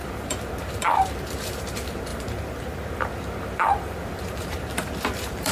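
Handling noise: a handful of light clicks and taps as a steel ruler and fingers move against a toad on a wooden table, with one sharper knock near the end.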